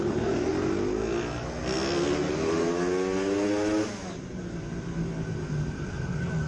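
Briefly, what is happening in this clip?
Police motorcycle siren in a fast, repeating yelp over a motorcycle engine revving hard at speed.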